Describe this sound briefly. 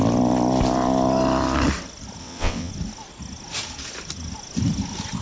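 An African buffalo bull bellowing as lions hold it down: two long, drawn-out cries of distress.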